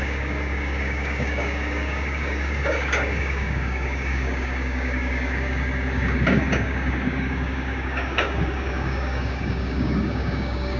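Kobelco hydraulic excavator's diesel engine running steadily under load as it digs and swings a full bucket of soil, with a few short clanks and knocks about a third of the way in and twice more past the middle.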